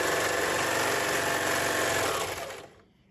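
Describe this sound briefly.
Baby Lock Imagine serger running at a steady speed, stitching a seam in sheer fabric and running on to chain off the thread.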